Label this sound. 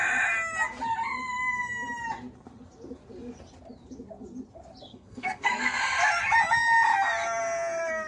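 rooster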